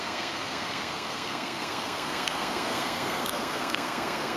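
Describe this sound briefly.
Ocean surf washing onto a beach: a steady rush of breaking waves that swells and eases slowly.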